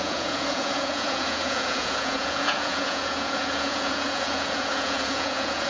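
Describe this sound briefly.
JCB tracked hydraulic excavator running steadily while it digs and lifts soil, its diesel engine and hydraulics giving a constant drone.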